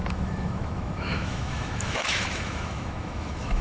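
A golf tee shot with a pitching wedge: one sharp, crisp strike of the clubface on the ball about two seconds in.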